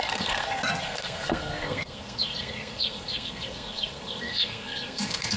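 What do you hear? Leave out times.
A metal wire whisk clicking and scraping against a glass bowl as it stirs a thin liquid, with small birds chirping repeatedly in the background.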